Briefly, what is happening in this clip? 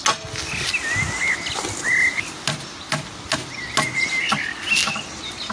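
A steel flat bar clacking against a double articulated welding magnet.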